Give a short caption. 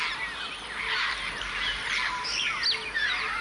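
A flock of African grey parrots calling: many overlapping short whistles rising and falling in pitch.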